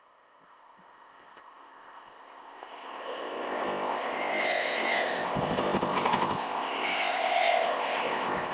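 Greater Anglia class 317 electric multiple unit passing close by on the line. It grows louder as it approaches, is loudest for about five seconds as the carriages go by, then fades as it moves away. A single sharp knock sounds near the end.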